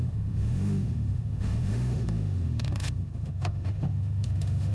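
2004 Mitsubishi Lancer Ralliart's four-cylinder engine running while driving, heard from inside the cabin, its pitch rising and falling twice with changes in revs. A few sharp clicks sound about three seconds in.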